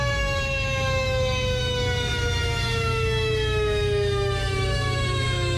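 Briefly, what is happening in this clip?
A BMW B48-engined car on a chassis dyno coasting down after a pull.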